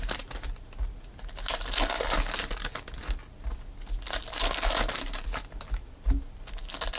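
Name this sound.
card pack wrapper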